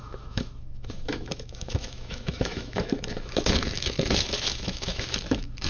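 Plastic shrink-wrap being torn and crinkled off a trading-card box, a run of crackling rustles that is loudest a little past the middle.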